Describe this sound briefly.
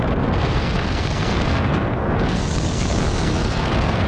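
Freefall wind rushing over the microphone during a skydive: a loud, steady roar whose hiss grows brighter and duller by turns.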